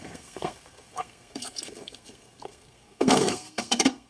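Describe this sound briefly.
Scattered clunks, scrapes and metallic clinks as the radio's metal chassis and its cables are handled and slid out of the wooden cabinet.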